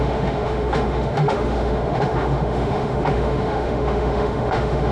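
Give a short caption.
Wooden spurtle knocking and scraping against a non-stick skillet as browning ground pork is stirred and broken up: about nine sharp taps at irregular intervals, over a steady low hum.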